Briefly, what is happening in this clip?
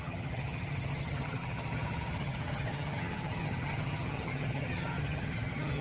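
Several motorcycle engines running at low revs, with a crowd's voices over them.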